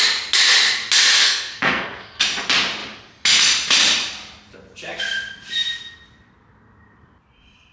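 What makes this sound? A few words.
hammer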